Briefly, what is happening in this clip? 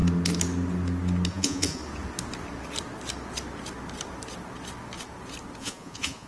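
Small precision screwdriver turning out the tiny M2.5 screws in a netbook's plastic battery bay, with irregular sharp ticks and clicks of the bit on the screw heads and plastic casing.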